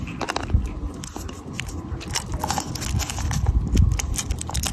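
Thin foil wrapper of a Kinder Surprise chocolate egg crinkling and tearing as it is peeled off by hand, a run of irregular sharp crackles.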